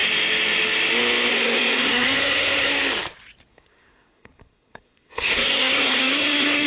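Cordless drill running twice, about three seconds each time, its motor pitch rising in steps as it bores small centering holes through a template into a wooden Telecaster body.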